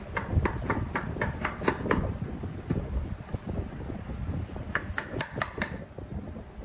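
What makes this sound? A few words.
wood lathe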